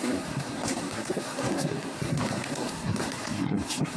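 Several Turkish tumbler pigeons cooing, repeated low bending calls, with scattered sharp clicks and taps among them.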